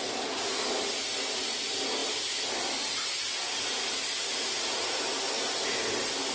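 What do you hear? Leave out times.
Shower water spraying onto a husky's coat and the tiled shower floor.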